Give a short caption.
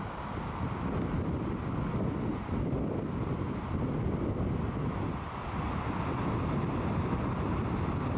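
Steady wind buffeting the microphone, over the continuous wash of surf breaking against rocks below.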